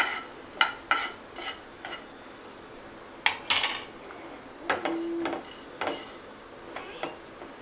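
Silicone spatula stirring and scraping whole cumin, carom and fennel seeds and black peppercorns across a dry nonstick pan: a quick run of short scrapes, then a few longer ones. The spices are being dry-roasted on low heat without oil.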